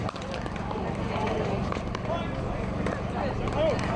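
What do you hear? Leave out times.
Pickleball paddles popping against a hollow plastic ball, sharp clicks repeating through rallies on this and neighbouring courts, over a constant babble of voices and a steady low hum.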